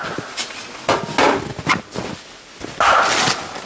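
Sharp knocks on a metal stovepipe section, each followed by a brief ring: one ringing out at the start, a few more about a second in, and the loudest about three seconds in.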